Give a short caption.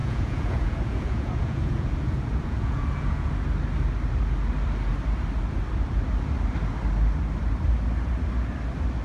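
Steady city road traffic: a continuous low rumble of car engines and tyres on a busy street.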